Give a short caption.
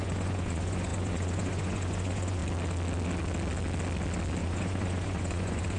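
Robinson R22 Beta II helicopter in cruise flight, heard from inside the cabin: a loud, steady drone of its four-cylinder Lycoming piston engine and rotors, dominated by a strong low hum.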